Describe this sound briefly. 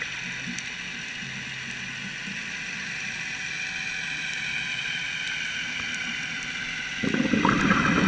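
A scuba diver's exhaled breath bubbling out through the regulator underwater.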